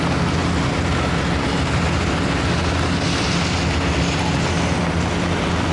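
Steady rush of wind and rain noise on the microphone, over a steady low drone.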